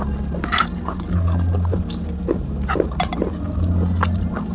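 Close-up chewing and biting of broken clay-pot pieces, with sharp, irregular crunches and crackles between the teeth. A low hum comes and goes underneath.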